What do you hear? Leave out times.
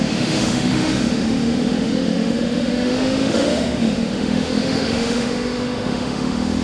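Motorcycle engine heard from the rider's seat while riding.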